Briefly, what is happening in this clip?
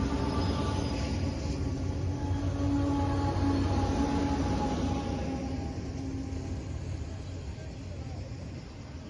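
Norfolk Southern double-stack intermodal freight train approaching and passing, its diesel locomotives' low rumble building steadily.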